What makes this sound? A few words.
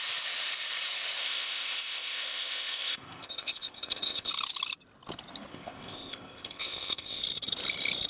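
metalworking tools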